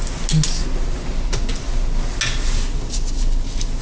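A few light clicks and taps of small objects being handled, the sharpest two close together about half a second in and one near two and a half seconds in.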